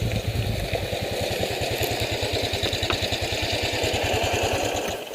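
Motorcycle engine idling faintly with an even low pulse, cutting out near the end.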